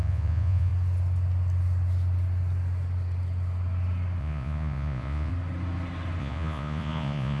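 Steady low mechanical hum of a running motor, strong and even, with a fainter higher hum joining about halfway through.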